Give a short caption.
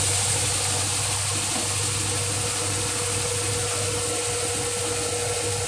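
Brastemp 6th Sense top-loading washing machine on its spin, the basket turning fast.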